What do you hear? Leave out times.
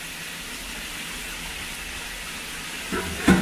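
Crab pieces sizzling in boiling sauce in a stainless steel wok, a steady hiss, with a metal ladle stirring and clinking against the wok.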